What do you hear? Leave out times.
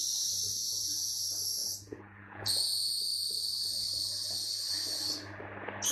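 CNC lathe turning a small metal part.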